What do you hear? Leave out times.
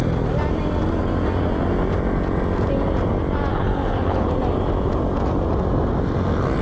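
Motor scooter running steadily at cruising speed, its engine hum mixed with heavy wind and road noise on the rider's microphone.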